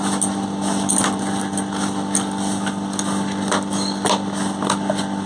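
Soft, scattered clicks and taps of a hand working lemon juice and salt into whole fish on a plate, a few sharper ticks among them, over a faint steady hum.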